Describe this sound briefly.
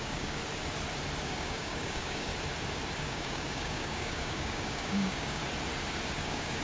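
Heavy thunderstorm downpour: a steady, unbroken hiss of rain pouring onto the trees and bushes.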